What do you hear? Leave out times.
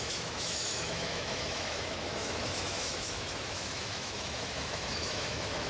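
Train rolling past with loud wheel-and-rail noise.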